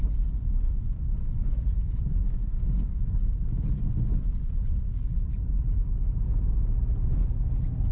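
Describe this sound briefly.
Steady low rumble of a car driving slowly on a rough lane, heard from inside the cabin: engine and tyre noise.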